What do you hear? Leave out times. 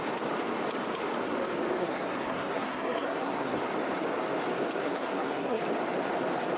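Textile machinery running: a loud, steady mechanical clatter that keeps an even level, with no let-up.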